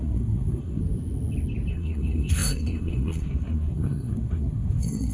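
Spinning reel and fishing rod being worked: a run of quick faint ticks, then a sharp click about two and a half seconds in and a few more clicks near the end, over a low steady rumble.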